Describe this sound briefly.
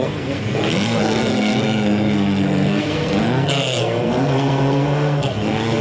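A pack of folkrace cars racing on a dirt track: several engines rev up and down through the gears and overlap as the cars pass.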